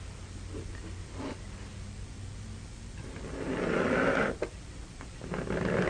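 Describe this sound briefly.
Multi-fingered palette knife dragged through thick heavy-body acrylic paint across a stretched canvas.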